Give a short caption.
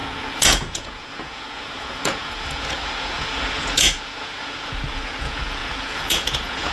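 Metal parts of an Umarex HDX 68 air gun clicking and clinking as it is taken apart by hand, with a handful of sharper knocks spaced irregularly, over a faint steady hiss.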